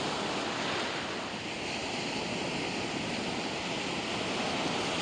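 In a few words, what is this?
surf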